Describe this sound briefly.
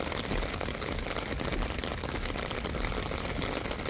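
Steady rain falling, a dense patter of small drop ticks over an even hiss, with an uneven low rumble underneath.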